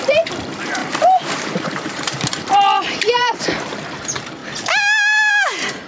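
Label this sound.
people shouting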